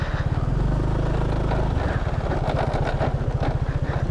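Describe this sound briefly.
Motor scooter engine running under throttle on a rough dirt track.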